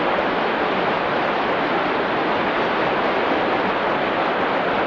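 Steady, loud rushing of fast-flowing water, like a mountain torrent running over boulders, even and unbroken.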